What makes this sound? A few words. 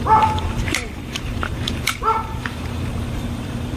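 dog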